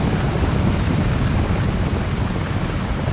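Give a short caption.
Car driving on a road.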